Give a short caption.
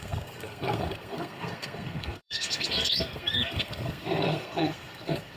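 Small birds chirping in short calls and quick trills on and off, over a crackle of rustling dry grass and leaves.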